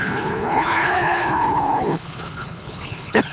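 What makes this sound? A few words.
cat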